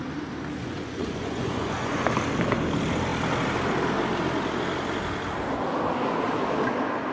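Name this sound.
road traffic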